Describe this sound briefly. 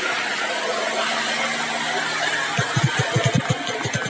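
Fingers tapping on a smartphone's touchscreen keyboard, heard through the phone's own microphone.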